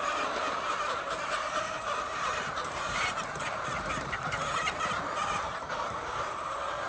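A large flock of chickens clucking and calling together, a steady dense chorus, with scattered light clicks in the middle.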